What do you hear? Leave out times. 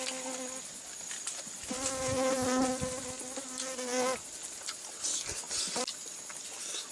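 A flying insect, a fly or bee, buzzing in two passes.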